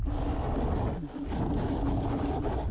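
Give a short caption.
Electric scooter ridden hard over off-road dirt mounds: a steady motor hum that keeps cutting in and out with the throttle, under rough wind and tyre noise and sharp knocks from the bumps.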